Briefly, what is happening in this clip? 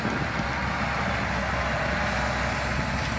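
Heavy diesel engine of a loaded dump truck running as it drives, a steady mechanical drone. Its deep rumble drops out and comes back several times.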